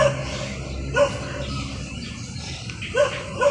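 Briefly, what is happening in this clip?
An animal calling in about a dozen short, irregularly spaced calls, each rising and falling quickly in pitch.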